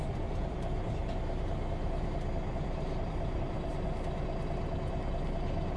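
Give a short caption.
Heard from inside a MAN Lion's City G articulated bus: its engine running steadily, a low rumble with a steady hum over it.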